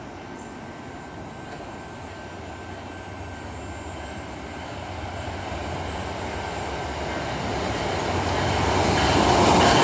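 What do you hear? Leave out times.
Amtrak passenger train, led by a GE P42DC diesel locomotive, running through a station at speed: the sound builds as it approaches.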